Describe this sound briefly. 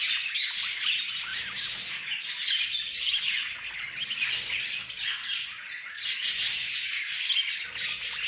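A cage full of budgerigars chattering without pause: many overlapping chirps, warbles and squawks.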